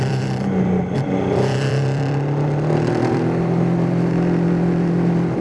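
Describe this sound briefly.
Triumph Tiger 800's three-cylinder engine running steadily while riding a twisty road. Its pitch dips and climbs again several times as the throttle is eased and reopened through the bends, with wind hiss coming and going.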